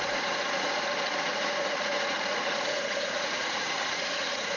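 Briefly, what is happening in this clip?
Sensitive precision drill press running steadily at speed, its motor and spindle giving a high whine as a very small bit drills a coin.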